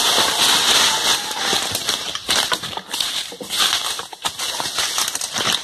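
Hurried footsteps crunching through dry leaf litter and twigs, with leaves and branches swishing past, an irregular run of snaps and crackles over a steady rustle.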